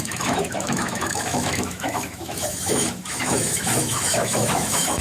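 Spinning reel clicking and ratcheting steadily while under load from a large hooked sturgeon.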